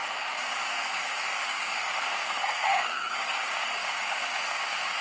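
Steady static hiss from a DIY FM stereo radio kit's speaker, tuned to 87.0 FM where no station comes in.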